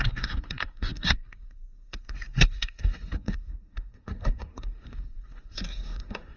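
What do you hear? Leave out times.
A run of irregular knocks, clicks and scrapes.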